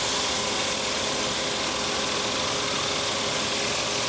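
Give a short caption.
Textile machinery running steadily: a loud, unchanging mechanical noise with a constant hum beneath it.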